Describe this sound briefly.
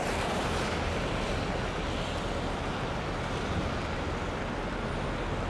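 Steady roar of city street traffic on a busy avenue: an even, continuous rush of passing vehicles.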